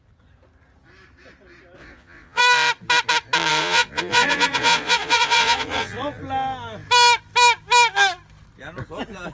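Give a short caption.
Plastic party horn blown in honking toots at a single steady pitch.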